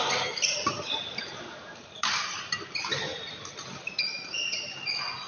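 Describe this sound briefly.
Badminton doubles rally: sharp racket strikes on the shuttlecock and frequent short, high squeaks of players' shoes on the court floor, echoing in a large hall.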